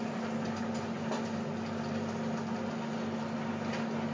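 A few faint clicks of a spoon stirring a pot on the stove, over a steady low hum.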